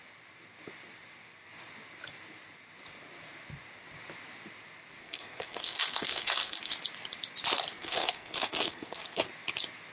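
A foil pack of Panini Elite basketball cards being torn open, its wrapper crinkling and crackling in quick bursts for a few seconds starting about halfway through, after a near-quiet start with a few faint taps.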